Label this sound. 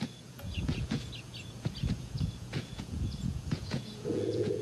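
outdoor ambience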